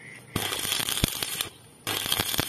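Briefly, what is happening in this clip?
Stick (arc) welding of a joint in a metal pipe.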